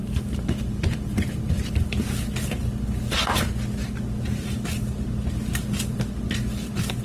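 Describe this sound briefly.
Hands kneading soft dough on parchment paper: scattered soft taps and paper rustles, a few of them sharper, over a steady low hum.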